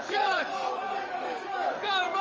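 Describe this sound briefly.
Football crowd singing and shouting in the stands.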